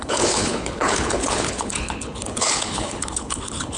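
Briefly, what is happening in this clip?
Handling noise of a hen held close against a shirt.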